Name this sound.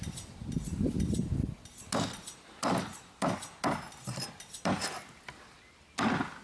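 fowl; knife chopping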